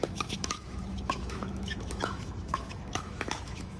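Pickleball paddles striking a hard plastic ball: a string of sharp pops at irregular spacing, the loudest nearly three seconds in, over a steady low background hum.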